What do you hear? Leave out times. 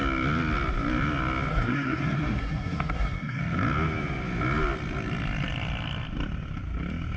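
Motocross dirt bike engine, heard from the rider's helmet camera, revving hard through the gears, its pitch repeatedly climbing and falling.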